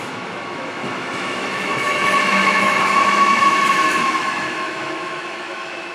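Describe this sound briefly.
Regional train of n-Wagen coaches pulling out and rolling past, running noise of the wheels growing as it picks up speed.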